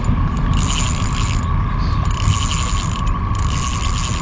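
Fishing reel being cranked in short runs, a whirring with fine rhythmic clicking and brief pauses between runs, as a hooked redear sunfish is reeled in. A steady faint high whine runs underneath.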